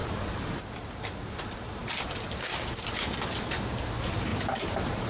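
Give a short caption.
Hand work on plumbing fittings in a compartment: about five scattered sharp clicks and knocks.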